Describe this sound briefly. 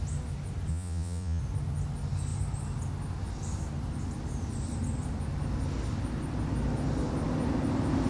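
Outdoor ambience: a steady low rumble like distant traffic.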